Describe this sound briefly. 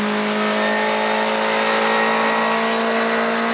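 Race car engines at full throttle in a run of short clips, the pitch climbing through the revs and dropping at each gear change as the cars accelerate.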